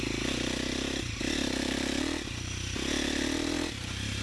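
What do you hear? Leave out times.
KTM 250 SXF motocross bike's 250 cc four-stroke single-cylinder engine running as the bike is ridden, its pitch rising and falling repeatedly with the throttle, with some clatter.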